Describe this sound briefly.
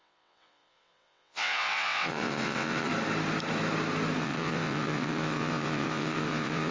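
2004 Honda CBR1000RR's inline-four engine, breathing through a Two Brothers Racing aftermarket exhaust.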